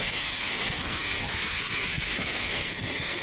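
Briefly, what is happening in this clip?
A steady high hiss, with soft rustling and a few faint taps as a person moves and settles onto the ground under a tarp shelter.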